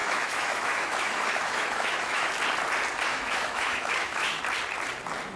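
Audience applauding: a steady crowd of hand claps that begins to thin out and fade near the end.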